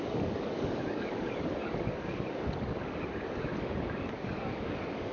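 Ocean surf washing onto the beach, with wind buffeting the microphone in a steady low rumble.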